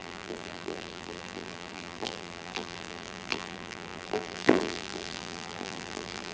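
Wooden spatula stirring tofu in a stainless steel wok of simmering spiced sauce. Scattered knocks of the spatula against the pan, the loudest just under five seconds in, sound over the steady sizzle of the sauce.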